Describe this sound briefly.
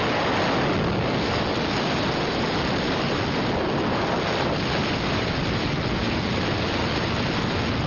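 Loud, steady rush of slipstream wind blasting the microphone at the open door of a jump plane in flight.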